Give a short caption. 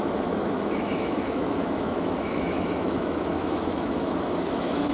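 EF66 electric locomotive hauling a container freight train slowly past, its wheels rumbling on the rails.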